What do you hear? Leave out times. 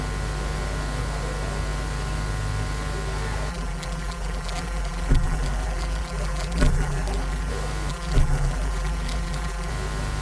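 Steady electrical mains hum and buzz.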